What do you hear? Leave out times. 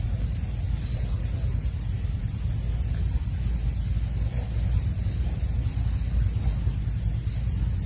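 Outdoor rural ambience by a river: a steady high-pitched hum dotted with frequent short bird chirps over a steady low rumble.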